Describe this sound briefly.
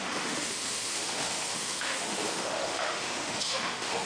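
Automatic open-mouth bagging machine filling a 25 kg bag: steady machinery noise with hissing and frequent clicks and knocks.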